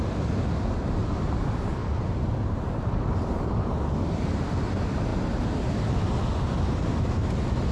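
Steady rush of water pouring down a stone spillway, mixed with wind buffeting the microphone.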